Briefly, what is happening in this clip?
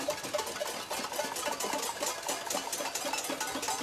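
A crowd banging pots, pans and other objects in a dense, continuous metallic clatter, a protest noise-making.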